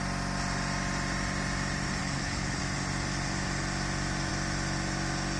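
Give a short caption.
2017 Hino J08E-WU turbocharged 7.6 L diesel engine idling.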